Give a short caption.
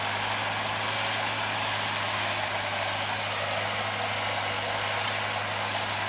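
Off-road vehicle's engine running steadily at low revs as it creeps forward in the rut.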